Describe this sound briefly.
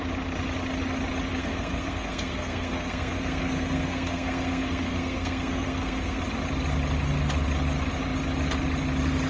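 Isuzu tilt-tray tow truck's diesel engine idling while its hydraulics work the winch and tilt tray, with a steady hum over the engine.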